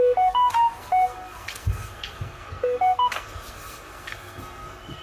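Phone ringing: a ringtone of short clean notes stepping upward, which starts again about two and a half seconds in. A dull knock comes about one and a half seconds in.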